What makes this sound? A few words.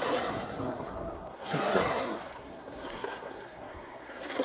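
waves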